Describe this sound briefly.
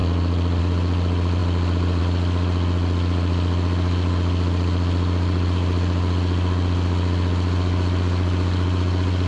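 Fendt 512C tractor's diesel engine heard from on board.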